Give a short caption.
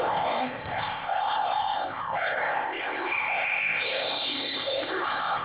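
Basketball game in a gym: the ball bouncing on the hardwood floor, sneaker squeaks and spectators' voices echoing in the hall.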